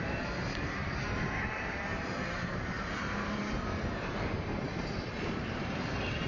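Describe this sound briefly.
Two-stroke 125cc six-speed race kart engines running hard on the track, their high-revving whine rising and falling in pitch as the karts accelerate and brake through the corners.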